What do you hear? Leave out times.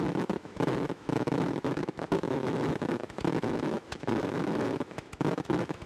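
Maltese daytime fireworks battery: aerial shells bursting into many small, sharp reports in a rapid, unbroken barrage, very loud from close to the firing site.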